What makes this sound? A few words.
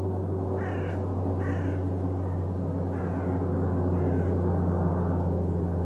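crow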